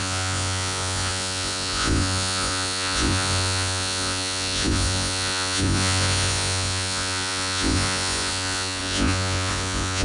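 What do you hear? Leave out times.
2003 Mini Cooper's 1.6-litre four-cylinder engine running in first gear with the wheels spinning free, its pitch swinging up and down over and over.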